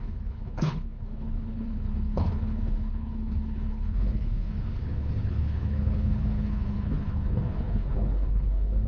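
Dennis Eagle Elite 6 refuse lorry's Volvo straight-six diesel running, heard from inside the cab as the lorry moves off, its engine note shifting in the second half. A sharp click about half a second in and another fainter one about two seconds in.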